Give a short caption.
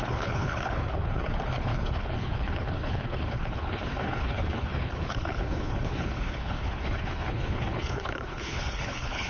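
Heavy wind buffeting on an action camera's microphone during a fast road-bike descent.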